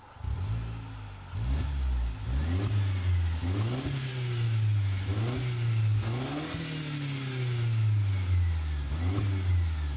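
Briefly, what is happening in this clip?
Mercedes-Benz SLK (R172) with an aftermarket MGmotorsport.pl exhaust.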